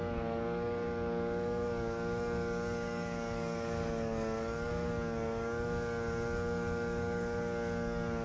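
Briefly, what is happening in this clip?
Snowmobile engine running at a steady high speed while riding, its pitch holding level with small wavers.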